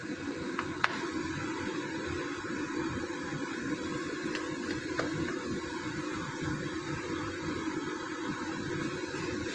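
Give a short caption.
Coconut milk boiling in a wok, a steady bubbling hiss.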